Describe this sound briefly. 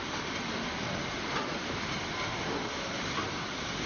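Container freight train's loaded wagons rolling steadily past, their wheels running on the rails with occasional clicks.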